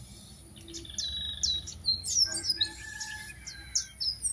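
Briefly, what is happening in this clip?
Several small birds singing and chirping together, many short, quick, falling notes overlapping without a break.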